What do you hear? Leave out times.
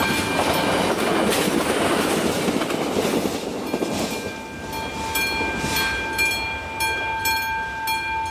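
Level-crossing warning bell of an AŽD 71 signal ringing in a steady rhythm.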